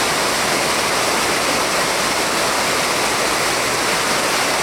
Fontaine de gauche à la place du Martroi, Orléans (45 - France)